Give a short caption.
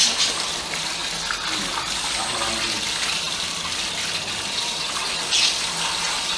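Shower water spraying steadily over a German Shepherd's wet coat and splashing onto the concrete floor.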